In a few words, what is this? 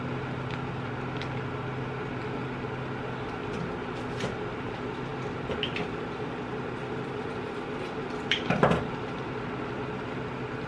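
sauce packet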